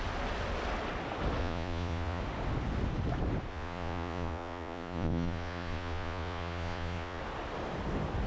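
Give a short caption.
River water rushing steadily around a raft, with wind buffeting the microphone.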